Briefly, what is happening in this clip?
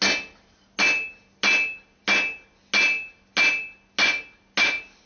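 Hand hammer striking red-hot steel bar stock, drawing it out to a taper.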